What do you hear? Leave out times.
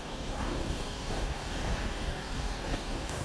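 Kawasaki ZZR250 motorcycle with a Ninja 250R parallel-twin engine under way, the engine note rising and falling again and again as it revs up and shifts, over steady wind and road noise.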